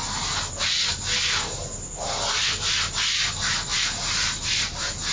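Blackboard duster rubbing chalk off a chalkboard in a run of irregular back-and-forth wiping strokes.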